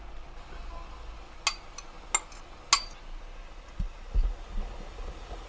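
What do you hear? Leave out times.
A metal spoon scraping seasoning paste out of a bowl.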